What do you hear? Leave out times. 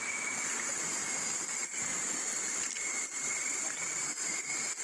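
Steady rush of a shallow, rocky river flowing over stones, with a few faint knocks scattered through it.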